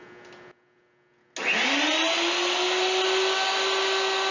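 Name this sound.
router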